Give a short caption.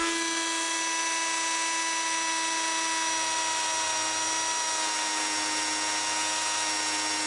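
Dremel rotary multitool with a cut-off wheel cutting through 3 mm steel wire rope.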